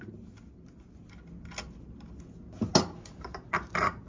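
Light metallic clicks and taps of small engine parts being handled: the loosened magneto nut is spun off by hand and the magneto is worked loose on the engine case. A sharper click comes about three seconds in and a few more shortly after.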